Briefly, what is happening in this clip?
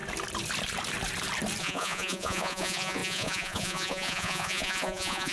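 Water poured in a steady stream into a large empty metal cooking pot, splashing and trickling against its bottom.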